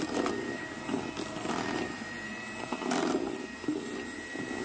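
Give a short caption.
Electric hand mixer running steadily with a constant motor whine, its beaters whipping egg whites in a stainless steel bowl toward stiff peaks, with a few sharp knocks along the way.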